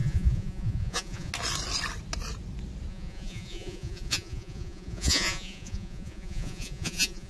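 Steel ladles clinking and scraping against steel plates and a pan as rice and curry are served: a scatter of sharp single clinks, with two short scrapes about one and a half seconds in and again about five and a half seconds in.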